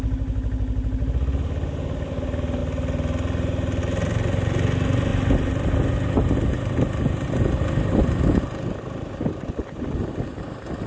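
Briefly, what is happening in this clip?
Snowmobile engine running steadily while towing a homemade tyre-roller ski-trail groomer through snow.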